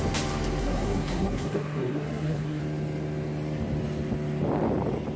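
Small fishing boat's engine running steadily under way, a low even drone. A short rush of noise comes about four and a half seconds in.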